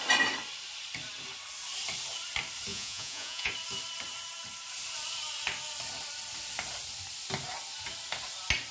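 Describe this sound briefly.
Oil sizzling steadily as sliced garlic fries in a nonstick pan.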